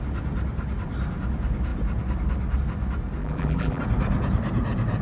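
A boxer dog panting inside the cab of a moving Ford Ranger pickup, over the truck's steady low engine and road rumble.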